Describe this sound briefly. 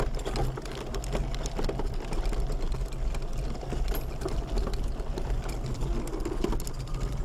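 Mobility scooter's electric motor running steadily as it drives over a rough dirt track, with frequent clicks and rattles from bumps in the ground.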